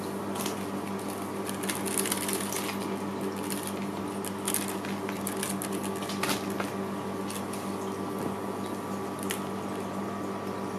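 Scattered light taps and scuffs of cats pouncing and landing on a hard floor, over a steady low hum.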